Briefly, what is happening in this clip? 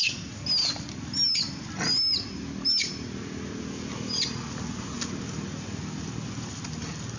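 Macaques screaming in distress during a scuffle.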